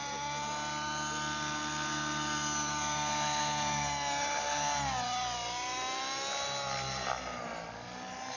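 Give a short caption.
Align T-Rex 700N nitro RC helicopter in flight: its two-stroke glow engine and rotor whine rise and fall in pitch again and again as it swoops, climbs and dives through manoeuvres.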